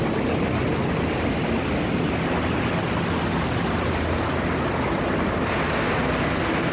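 Steady rushing noise with a low hum underneath: the ambience of an LRT station concourse. It gets a little brighter about five and a half seconds in.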